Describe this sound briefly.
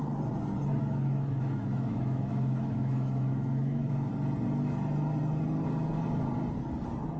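Electric go-kart on the track, its speaker playing a simulated engine sound.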